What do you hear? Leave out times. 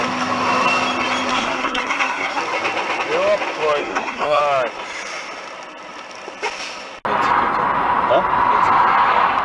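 Dash-cam audio from several clips in turn: voices and car noise inside a car's cabin.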